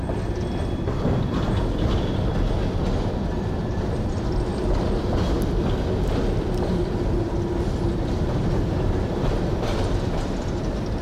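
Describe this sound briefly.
Long train of coal hopper cars rolling past close by: a steady, loud rumble and clatter of steel wheels on the rails.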